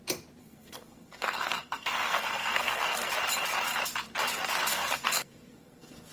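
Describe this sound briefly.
Coffee being prepared with a stainless steel hand coffee grinder: scattered small clicks and knocks.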